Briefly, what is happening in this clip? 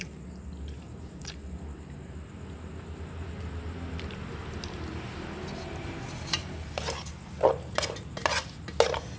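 Cats eating rice from plastic bowls.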